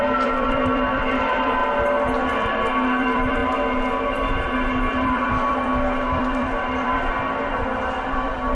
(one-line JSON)
{"title": ":jaramanah: :church bells from the tape: - twentynine", "date": "2008-10-14 10:06:00", "latitude": "33.50", "longitude": "36.33", "altitude": "677", "timezone": "Asia/Damascus"}